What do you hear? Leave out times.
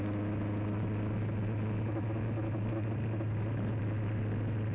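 Motorcycle engine running loud and steady at cruising speed.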